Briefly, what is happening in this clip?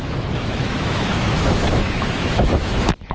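Whitewater rushing loudly around a kayak running a river drop, building to a peak.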